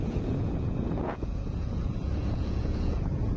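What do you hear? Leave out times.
Wind buffeting the microphone of a motorcycle riding at about 40 km/h, a heavy steady rumble.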